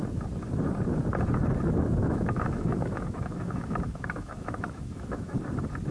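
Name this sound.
wind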